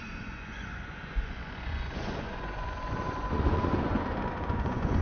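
Thunder rumbling: a low, rolling rumble that swells about one and a half seconds in and stays heavy, with crackling peaks.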